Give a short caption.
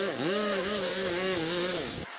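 A small gasoline engine of outdoor power equipment runs loud and steady, its pitch wavering as the load changes.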